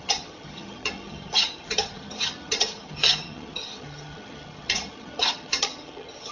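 A spoon scraping and knocking against a kadhai while stirring chopped cashews and almonds roasting in ghee, in about a dozen irregular strokes.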